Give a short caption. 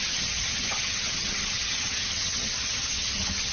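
Chayote, pumpkin and prawns sizzling steadily in a hot non-stick frying pan, with a few light clicks of the spatula as they are stirred.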